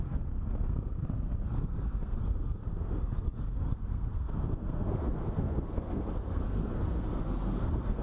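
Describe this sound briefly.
Car driven at speed, heard from a camera mounted low on its side: a steady rush of wind buffeting the microphone over tyre and engine noise, with no clear engine note coming through.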